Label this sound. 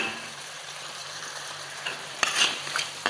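spatula stirring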